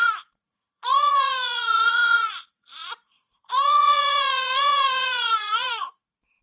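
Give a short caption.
An infant crying.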